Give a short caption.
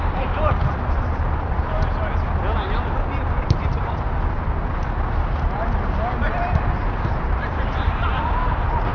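Outdoor five-a-side football game: players shouting to each other at a distance and occasional sharp ball kicks.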